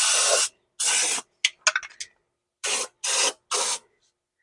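Aerosol spray can spraying in short hissing bursts. One spray stops within the first second, another follows at about a second, and three quick sprays come in a row near the end, with a few light clicks in between.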